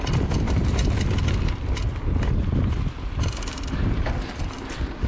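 Mountain bike riding fast down a dirt trail: wind buffeting the camera microphone over tyre noise, with frequent rattles and clicks from the bike over bumps. A short burst of rapid ticking comes about three and a half seconds in.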